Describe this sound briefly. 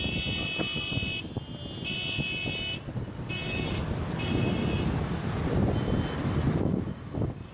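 Vehicle engines and road noise.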